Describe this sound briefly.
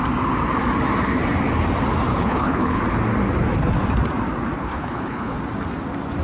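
Road traffic on a busy street, a steady rush of car and tyre noise.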